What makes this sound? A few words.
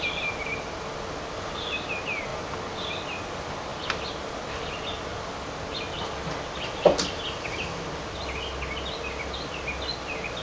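bird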